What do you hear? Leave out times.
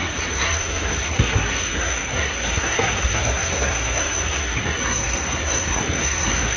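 Passenger train running on the track.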